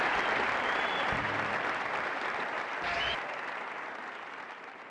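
Audience applauding. The applause fades out steadily over the last couple of seconds.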